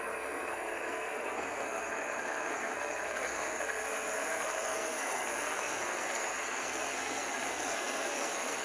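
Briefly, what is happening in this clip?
Heavy diesel trucks and road-paving machines running steadily, a constant engine noise, with two brief sharp sounds.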